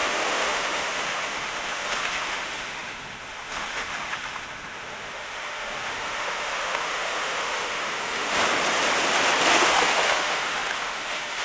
Soundscapes > Nature
Ocean Waves on Beach Rocks
Recorded with the Saramonic SR-Q2 in Placentia, Newfoundland and Labrador, Canada.
royalty, field, ocean, SR-Q2, free, nature, water, wind-sock, recording, field-recording, shore, waves, beach, Saramonic